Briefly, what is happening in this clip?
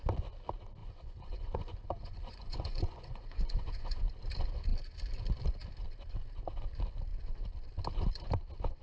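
Mountain bike ridden along a dirt trail: a steady low rumble with frequent sharp knocks and rattles from the bike going over bumps and roots.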